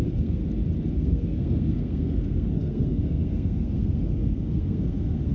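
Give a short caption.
Steady low rumble inside an airliner cabin in flight: engine and airflow noise, unchanging throughout.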